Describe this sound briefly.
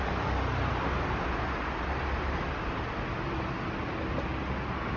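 Street traffic noise: a steady low rumble of motor vehicles, with no single distinct event.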